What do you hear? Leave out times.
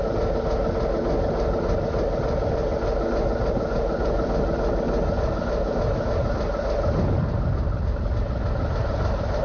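TEM2 shunting locomotive's diesel engine running steadily under load, its generator feeding a water rheostat at about 170 kW during running-in after a major overhaul.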